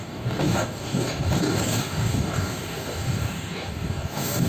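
Large cardboard carton being lifted off an air-conditioner outdoor unit: cardboard rubbing and several knocks, the sharpest about one and a half seconds in.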